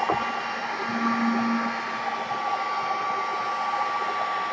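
Handheld electric heat gun blowing steadily, a rush of hot air with a faint steady whine from its fan motor. A small knock about a third of a second in.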